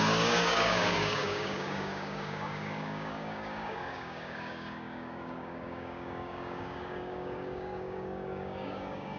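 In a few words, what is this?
car engine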